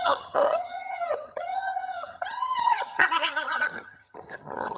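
Belgian Malinois puppy whining: four high-pitched cries, each rising and falling, in quick succession, then a wavering cry a little after three seconds, followed by quieter sounds.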